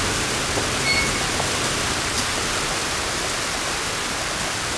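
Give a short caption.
Steady, even hiss of background noise.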